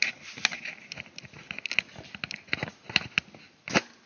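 Rustling, crinkling and a run of sharp clicks and taps as things are handled, with one louder knock just before the end.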